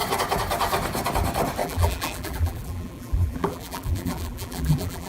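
A crayon scribbled rapidly back and forth on paper, a dry rubbing rasp of many quick strokes, with soft knocks from the paper pressing on the table underneath.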